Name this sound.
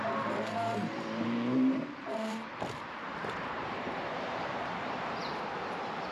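car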